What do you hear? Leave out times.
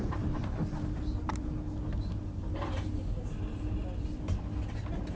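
Passenger train running through a station yard, heard from inside the carriage: a steady low rumble with a faint steady hum and scattered clicks and knocks from the wheels on the track.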